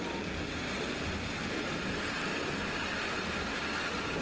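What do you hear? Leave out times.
Car of the Lynton and Lynmouth Cliff Railway, a water-balanced funicular, running along its steep track.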